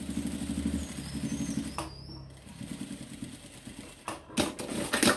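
Sun Special industrial lockstitch sewing machine running a fast topstitching seam, a steady rapid run of stitches. About two seconds in it drops to a softer, slower run. A few sharp knocks come near the end.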